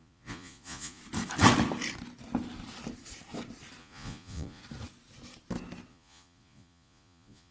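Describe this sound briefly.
Cardboard box being handled and opened by hand.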